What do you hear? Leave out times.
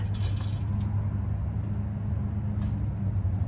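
A steady low mechanical hum, with several light metallic clinks and rattles of the engine-hoist chain and hardware as a small-block Ford V8 is worked down into the van's engine bay.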